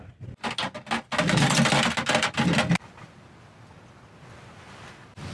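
Loud crinkly rustling for about two seconds, then a quiet, steady background hiss.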